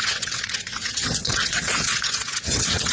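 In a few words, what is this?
plastic bag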